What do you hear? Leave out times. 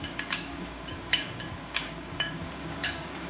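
Silicone spatula stirring a dry semolina, coconut and sugar mixture in a frying pan.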